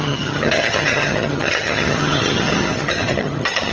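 Metal utensils clinking and knocking against a steel griddle: about five sharp clinks spread over a few seconds, over a steady background hum.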